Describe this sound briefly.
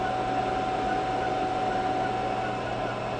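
Haas VF-2 CNC vertical mill's spindle running unloaded at 1000 RPM, a steady mechanical hum.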